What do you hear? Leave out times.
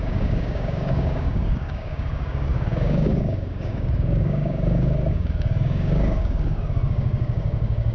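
Honda Forza maxi-scooter's engine running as it rides slowly through streets, the note rising and falling with the throttle.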